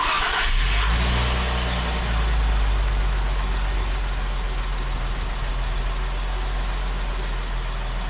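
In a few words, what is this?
car engine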